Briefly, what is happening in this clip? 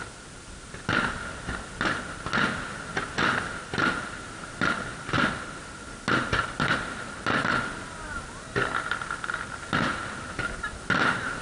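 Fireworks display: aerial shells bursting one after another in an irregular string of bangs.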